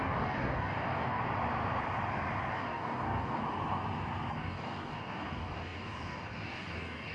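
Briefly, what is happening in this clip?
Distant engine noise: a steady rushing that slowly fades away.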